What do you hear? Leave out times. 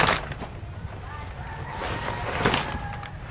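Chickens clucking faintly in the background.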